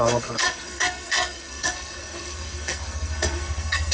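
Chicken pieces being washed and turned by hand in a bowl of water: a series of short wet knocks and squelches, about six in all. A low steady hum builds from about halfway.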